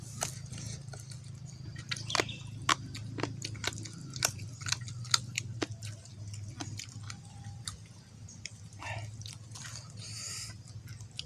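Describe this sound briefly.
A person eating grilled chicken with sambal close to the microphone: chewing and lip-smacking, with many sharp wet clicks, over a steady low hum.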